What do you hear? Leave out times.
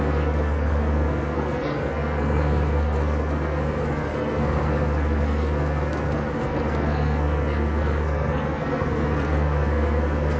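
Airliner cabin noise.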